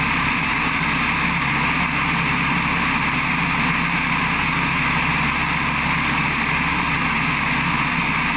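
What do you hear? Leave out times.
Open-cockpit biplane in level cruise flight: a steady engine drone mixed with rushing wind, holding an even level throughout.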